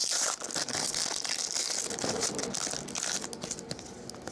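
Foil wrapper of a 2012 Gridiron Gear football-card pack being torn open and crinkled by hand: a run of sharp crackles over the first three seconds or so, then quieter rustling as the cards come out.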